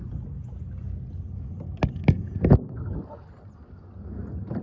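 A clear-hulled kayak on the water, with a steady low rumble of water and wind and three sharp knocks in quick succession about two seconds in.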